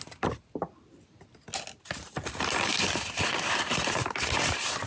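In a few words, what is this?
paper bag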